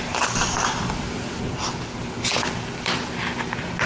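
A sticker sheet being picked up and handled: a few light, scattered crinkles and taps of paper, the sharpest two about two and a half and three seconds in.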